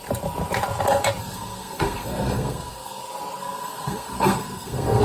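Kitchen handling sounds: a few sharp clicks and knocks as a glass jar's lid is worked and things are set down on the counter, over a faint steady hum.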